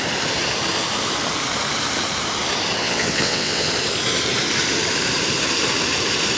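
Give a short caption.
Water fountain's central jet and ring of arcing jets splashing into the pool, a steady rush of falling water.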